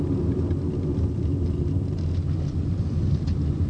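Steady low rumble of a car on the move, heard from inside the cabin: engine hum and road noise.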